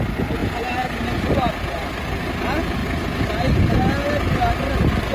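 Massey Ferguson 385 tractor's diesel engine idling steadily, with faint voices of people standing around it.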